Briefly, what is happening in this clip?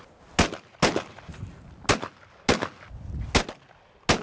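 Shotgun fire: a rapid series of about eight sharp bangs in quick succession, with a short pause before the last couple.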